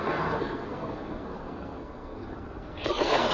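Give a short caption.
Shallow sea water sloshing and lapping.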